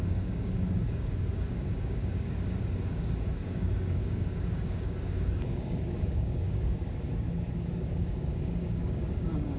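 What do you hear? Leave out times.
Steady low rumble of a car's engine and tyres on the road, heard from inside the moving car's cabin.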